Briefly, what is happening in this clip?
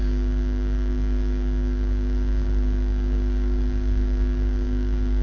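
Steady electrical mains hum with a faint hiss underneath, holding even throughout.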